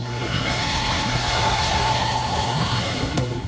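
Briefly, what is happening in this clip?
Cordless drill driving a screw through an angle bracket that fastens a metal file cabinet to the wall.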